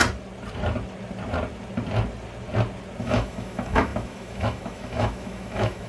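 Hand-cranked can opener working around a can of fire-roasted diced tomatoes, clicking evenly about one and a half times a second, over a low steady hum.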